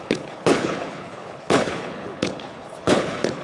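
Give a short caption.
Scuba 25-shot firework cake firing its shots.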